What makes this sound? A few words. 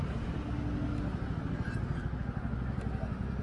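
motorcycle engine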